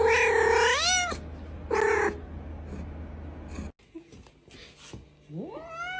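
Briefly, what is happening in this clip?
Domestic cats meowing.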